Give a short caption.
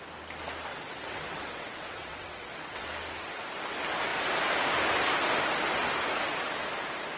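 Outdoor ambience: a steady hiss of wind and rustling vegetation.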